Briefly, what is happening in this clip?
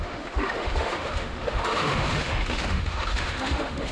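Wind buffeting an action camera's microphone, over seawater splashing and lapping around swimmers and rocks, with many short splashes.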